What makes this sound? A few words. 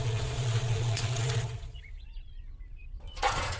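toy concrete mixer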